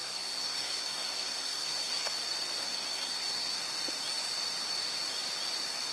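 Steady high-pitched buzzing chorus of insects, several even tones held without a break, with a faint tick about two seconds in.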